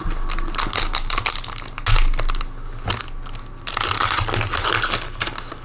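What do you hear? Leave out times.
Foil wrapper of a Panini Prizm football retail pack being torn open and crinkled by hand. The crinkling comes in two long stretches.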